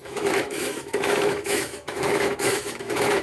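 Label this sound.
food chopper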